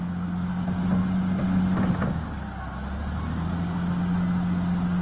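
Diesel engine of a Caterpillar crawler excavator running hard as the operator tries to track the bogged machine out of mud and ice. The engine eases off for about a second after two seconds, with a brief clatter, then picks up again.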